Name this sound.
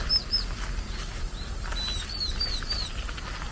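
bird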